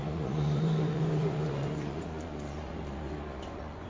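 A steady low mechanical hum, with a noisy wash over it, a little louder in the first two seconds.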